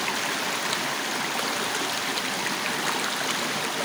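Shallow rocky forest stream flowing, a steady rush of water over stones.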